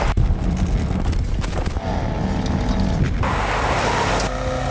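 Range Rover Sport's engine running as the SUV drives down a forest track, a steady low rumble with a drone over it; the sound changes abruptly a few times.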